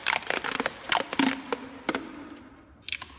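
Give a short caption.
WrapWorkers liquid-vinyl (peelable rubber) coating being peeled off a car's painted door by hand.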